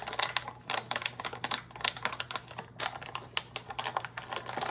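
Soft plastic bag of powdered sugar crinkling as it is gripped and handled, a dense, irregular run of crackles.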